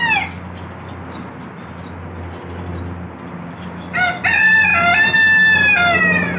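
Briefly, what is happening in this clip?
Rooster crowing.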